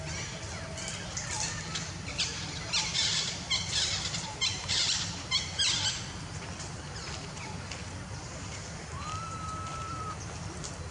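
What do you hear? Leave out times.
Wild birds calling in the trees.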